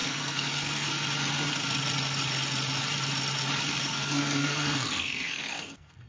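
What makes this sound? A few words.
angle grinder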